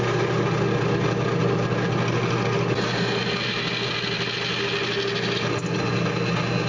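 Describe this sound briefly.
Drill press motor starting up and running steadily, with three spells of a bit cutting metal as bolt holes are drilled to mount the sprocket to the mini bike wheel.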